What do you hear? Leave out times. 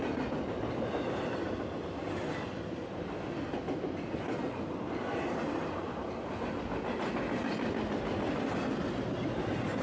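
A long train of rail cars passing fast, the wheels clacking rapidly over the rail joints in a continuous clatter that swells and eases several times.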